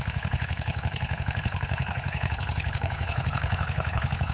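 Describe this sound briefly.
Rotary tiller's engine running steadily at constant speed while tilling plant residue into the soil.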